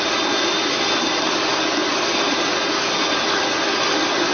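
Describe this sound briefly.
Electric hand mixer running steadily at one constant pitch, its wire beaters whipping instant coffee, sugar and water in a glass bowl into a thick foam.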